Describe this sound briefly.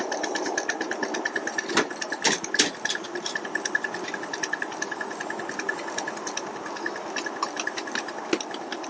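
An unsteamed 5-inch gauge miniature steam locomotive being pushed along a garden railway, heard from on board: a steady mechanical running clatter of wheels and motion on the rails, with fast repeated clicking and a steady whine.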